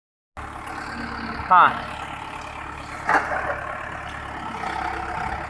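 Mahindra Arjun Ultra-1 555 DI tractor's diesel engine idling steadily, with a short spoken "haan" about one and a half seconds in.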